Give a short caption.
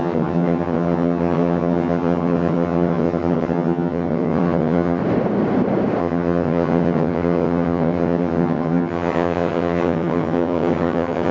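Passenger ferry under way: a steady rush of wind and water along the hull, with the boat's engine running low underneath. The level shifts abruptly a few times.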